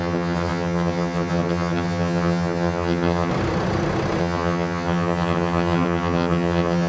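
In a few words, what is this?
truck engine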